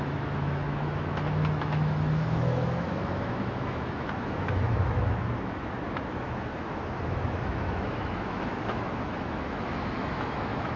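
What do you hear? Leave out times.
Road traffic with a car engine running at low revs.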